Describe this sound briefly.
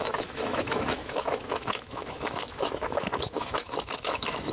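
Close-miked eating sounds: slurping spicy noodle soup, with chopsticks and a wooden spoon clinking and scraping against a ceramic bowl.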